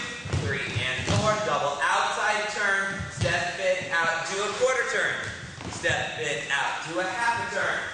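Speech: one voice talking steadily throughout, with short pauses between phrases.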